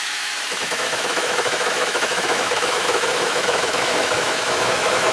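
Cordless angle grinder fitted with a chainsaw bar-and-chain attachment, its chain cutting through a 2x4 under the tool's own weight with a steady whine and chatter of chain on wood. The sound cuts off suddenly at the end.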